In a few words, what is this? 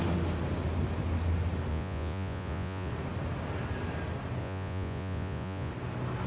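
road traffic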